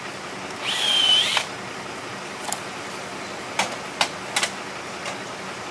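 Short run of a cordless drill about half a second in, its high motor whine sagging briefly then recovering before it stops, followed by a scatter of sharp clicks and taps.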